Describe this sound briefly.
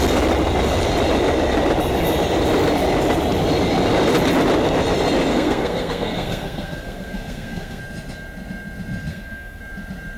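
VIA Rail passenger train led by a P42DC diesel locomotive passing close by at speed, with wheel noise on the rails.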